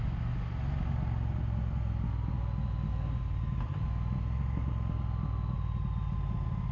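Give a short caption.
Triumph motorcycle engine running at low road speed, with wind noise on the microphone.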